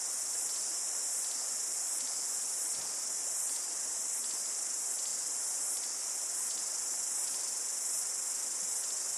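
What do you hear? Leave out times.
A dense chorus of cicadas, a shrill continuous drone with a fine pulsing texture.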